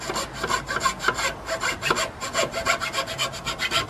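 Hand saw cutting through a long wooden batten, with quick back-and-forth strokes rasping on the wood.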